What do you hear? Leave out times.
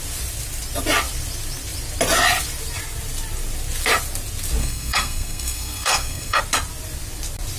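A steel spoon stirring and tossing cooked rice and scrambled egg in a frying pan, scraping and knocking against the pan at irregular moments, over a faint steady sizzle of frying.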